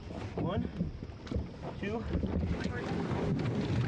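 Scuffling and knocking in a small boat as a large alligator is hauled aboard, with wind on the microphone and short bits of voice.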